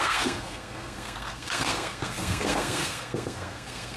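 A few brief, soft rustles and scuffs of people moving in a small room.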